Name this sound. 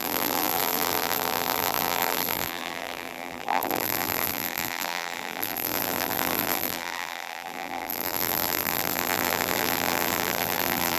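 demolition hammer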